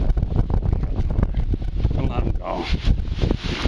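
Wind buffeting the microphone, a steady low rumble, with short knocks from the camera being handled and a few indistinct mumbled words about two and a half seconds in.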